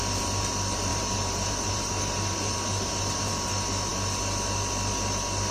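Steady low hum with an even hiss and a faint high steady tone, unchanging throughout; no handling or other sounds stand out.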